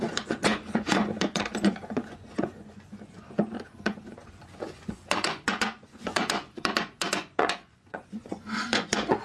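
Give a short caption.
Hand tools knocking and scraping on pine table-leg parts on a wooden workbench: irregular clusters of sharp taps and clatters with rough rubbing between them.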